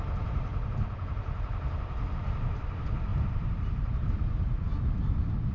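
A car driving along a gravel road: steady rumble of engine and tyres on the gravel, with no breaks.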